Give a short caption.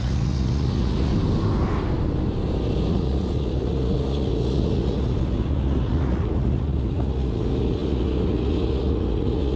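Steady road and wind noise from a car driving at speed, with wind buffeting the microphone.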